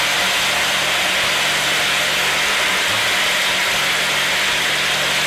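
Boiled, pressed taro (arbi) pieces deep-frying in hot oil, sizzling loudly and steadily as the oil bubbles around them, with a faint low hum underneath.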